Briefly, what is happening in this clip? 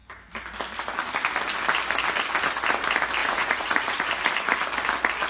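Audience applause: a short quiet spell.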